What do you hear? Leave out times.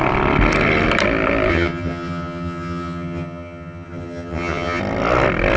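Motocross bike engine under hard acceleration, its pitch rising and falling as the rider works the throttle and gears, dropping back several times when he shuts off. Sharp knocks and clatter from the bike over the rough track come through now and then.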